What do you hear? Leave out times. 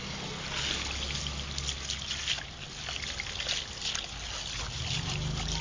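Handheld shower sprayer running onto wet hair, the water spattering and trickling down into a shampoo basin and its drain.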